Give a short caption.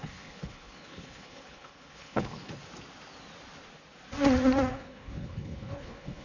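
Honeybees buzzing around an opened hive, with several knocks and scrapes of the hive's wooden boxes and frames being handled.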